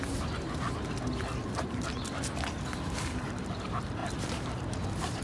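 Young pit bull dogs on leashes moving about and sniffing, over a steady low rumble with scattered light ticks.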